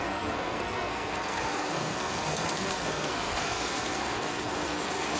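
O scale model freight train running: the metal wheels of the cars give a steady rolling noise on the track.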